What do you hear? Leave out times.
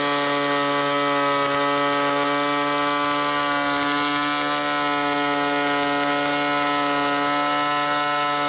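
Reciprocating needle foam cutter running through a 0.035" copper welding-tip guide while cutting foam board, giving a loud steady buzz.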